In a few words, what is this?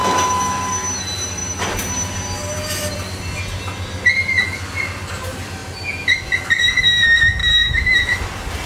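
freight train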